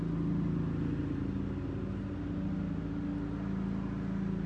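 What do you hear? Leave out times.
Low motor hum made of several steady tones that shift in pitch now and then.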